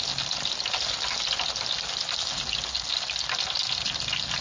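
Battered banana fritters deep-frying in hot oil in a small metal pan: a steady, dense crackling sizzle of the bubbling batter.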